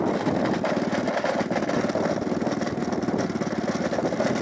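Small motorcycle engine running steadily at a constant pace while riding, its rapid even firing pulses continuous throughout.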